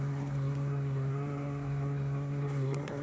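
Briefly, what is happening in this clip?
Plow truck's engine running steadily, its pitch wavering slightly.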